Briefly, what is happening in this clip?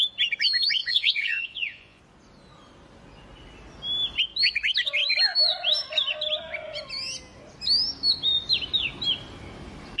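Recorded songs of a red-whiskered bulbul and an oriental magpie-robin.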